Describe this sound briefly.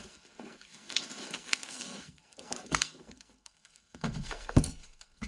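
Plastic packaging and bubble wrap crinkling and rustling as they are handled and unwrapped.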